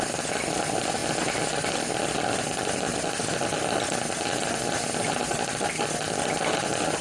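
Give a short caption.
Vintage electric moka pot brewing: a steady hiss of steam with dense sputtering and crackling from the boiling water and percolating coffee, sped up.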